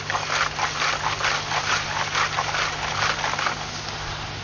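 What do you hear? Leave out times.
Lumps of wood charcoal poured from a plastic crate into a sack.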